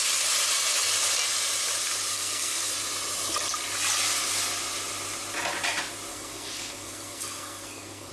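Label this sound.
sizzling pot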